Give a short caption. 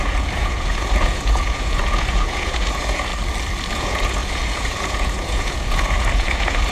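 Wind rumbling on the microphone of a camera moving along a bumpy dirt track, over the steady rattle and rolling of the vehicle it is mounted on.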